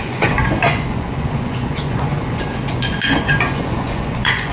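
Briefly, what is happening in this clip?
Eating utensils tapping and scraping against stainless steel bowls while bibimbap is stirred and noodles are eaten.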